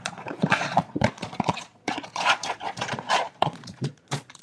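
Trading-card packaging being handled: a run of irregular crinkles, taps and clicks as a cardboard blaster box is opened and its foil card packs are taken out.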